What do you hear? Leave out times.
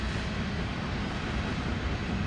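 Norfolk Southern freight train passing: a steady low rumble of diesel engines over the roll of wheels on the rails.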